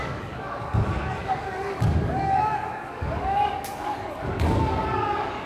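Wrestlers' bodies landing on the wrestling ring's mat: several heavy, booming thuds, the loudest a little over one and a half seconds in, with a few sharp slaps. Shouting voices carry on over them in the hall.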